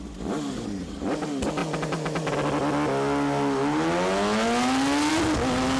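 Kawasaki Ninja ZX-6R inline-four sport bike engine revved in short blips, then held at steady high revs before pulling away hard, its pitch climbing through the gear with an upshift about five seconds in.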